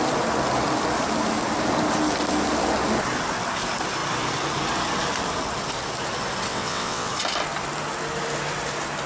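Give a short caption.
Egg and shredded cabbage frying on a flat-top griddle with a steady sizzle.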